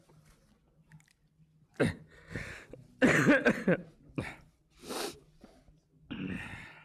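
A man crying: after a quiet pause, a run of broken sobs, sniffs and gasping breaths, the loudest a wavering, choked sob about halfway through.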